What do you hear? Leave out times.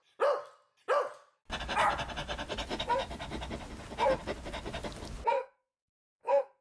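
Dogs barking loudly and repeatedly, in several recordings cut one after another.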